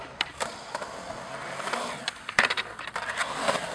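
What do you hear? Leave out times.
Skateboard wheels rolling over rough concrete ramps, with sharp clacks of the board hitting the concrete.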